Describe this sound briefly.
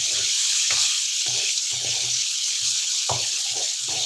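Sliced bitter melon with onion and chilli sizzling in oil in a wok, stirred with a wooden spatula: a steady frying hiss under quick, repeated scrapes and knocks of the spatula against the pan.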